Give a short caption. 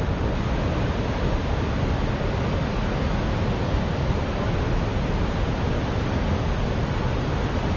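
Steady, unbroken rush of a waterfall, a loud even wash of water noise with no breaks.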